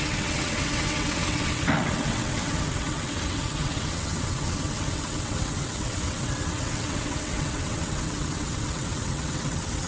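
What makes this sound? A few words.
factory machinery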